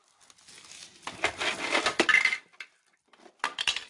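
Hard plastic toy dollhouse pieces clattering and clicking against each other and the box as the playset is handled, in a longer flurry followed by a short burst of clicks near the end.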